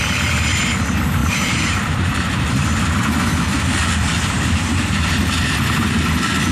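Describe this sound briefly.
Diesel multiple unit passing, its engine running and wheels rolling on the rails, with a few short spells of high-pitched wheel squeal.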